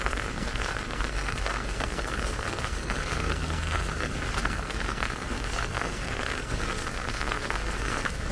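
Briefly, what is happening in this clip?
Light rain falling and pattering on wet paving, an even hiss full of fine drop ticks, over a steady low rumble.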